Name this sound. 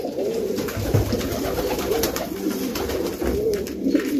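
pigeon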